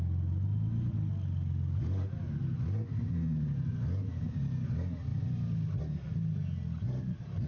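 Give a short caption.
Single-turbo BMW S58 straight-six idling steadily.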